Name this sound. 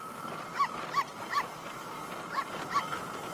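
dog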